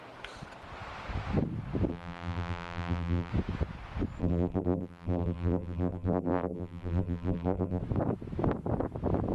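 Wind buffeting the microphone in loud, irregular gusts, starting about one and a half seconds in after a quieter steady hiss.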